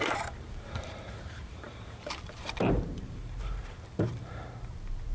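A few scattered knocks and clicks from hand tools being handled against the wooden ledger board, the loudest about two and a half seconds in.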